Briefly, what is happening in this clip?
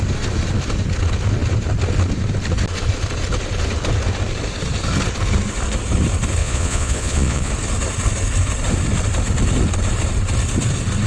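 Steady low rumble and hiss of a mountain bike riding through snow while towing a sled.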